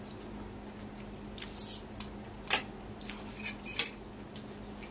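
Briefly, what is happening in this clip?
Metal spoon and fork clinking and scraping against a ceramic plate while eating, in scattered, irregular clicks. A faint steady low hum runs underneath.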